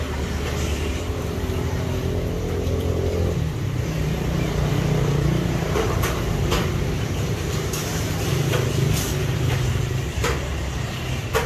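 A motor vehicle engine runs steadily, its pitch shifting a few seconds in, with several sharp metal clinks of tongs against the wok of frying oil.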